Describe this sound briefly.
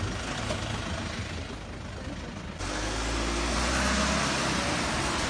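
City bus engine running, heard inside the bus at the door.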